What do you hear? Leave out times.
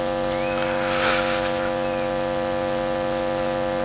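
Steady, faint electrical mains hum made of several steady tones.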